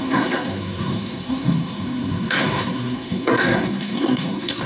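Cutlets shallow-frying in oil in a stainless steel kadai, sizzling steadily. A spatula scrapes and clinks against the pan as they are lifted out, sharpest about two and a half, three and a half and four seconds in.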